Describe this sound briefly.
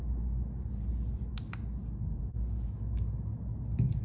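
Small plastic clicks and taps from handling a power bank and its charging station.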